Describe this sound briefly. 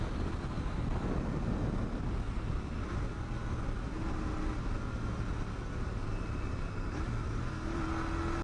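Royal Enfield Interceptor 650's 648 cc parallel-twin engine running at high speed under heavy wind rush on the microphone.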